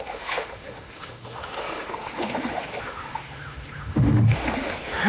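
Kayak paddle strokes dipping and dripping in calm river water as the long touring kayak is turned, with a short low thump about four seconds in.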